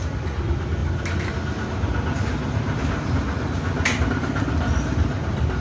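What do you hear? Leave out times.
A few light clicks and knocks as hand tools and a long aluminium straightedge are handled on a glass sheet, over a steady low rumble.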